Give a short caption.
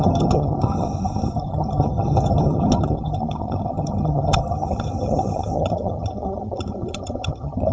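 Underwater sound of a diver breathing through a regulator.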